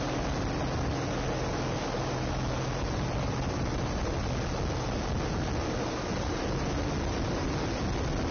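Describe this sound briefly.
RNLI inshore lifeboat's outboard engines running at speed through rough sea, a steady low drone under a loud rush of wind on the microphone and spray off the hull, with a Sea King helicopter hovering close overhead.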